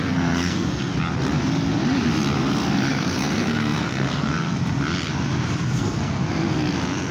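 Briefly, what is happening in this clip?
Several motocross bikes' engines revving up and down, their pitch rising and falling over and over as the riders accelerate, shift and back off.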